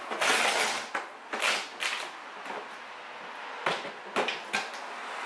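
Plastic wrapping of new hand tools rustling and crinkling as they are handled, then a few sharp clicks and knocks of a plastic Stanley toolbox being handled near the end.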